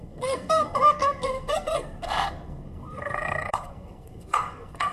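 Amazon parrot making a quick run of short chattering calls, then one longer call. Two sharp clicks come near the end.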